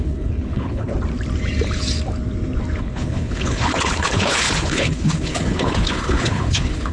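Hooked permit splashing at the surface beside a boat, with repeated sharp splashes from about three and a half seconds in as the fish thrashes and is grabbed by the tail and lifted out of the water. Before that, only steady wind and water noise.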